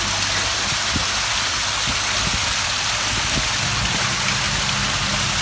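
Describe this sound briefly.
Water cascading down a rock-garden waterfall and splashing into a pond, a steady rushing sound, with a steady low hum beneath it.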